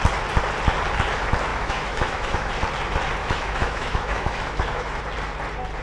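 Audience applauding: a steady patter of many hands clapping that thins and fades out near the end.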